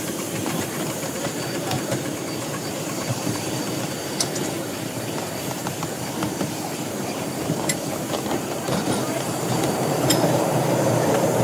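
Miniature steam locomotive running along the track: a steady rush of steam and running gear, with a few sharp clicks as the wheels cross rail joints and points, growing louder about nine seconds in.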